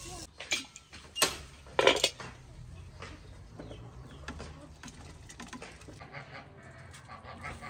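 Metal pans and lids clanking a few times, with hens clucking in the background.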